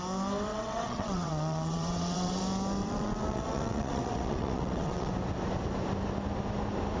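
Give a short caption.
Rally car accelerating hard from a standing start.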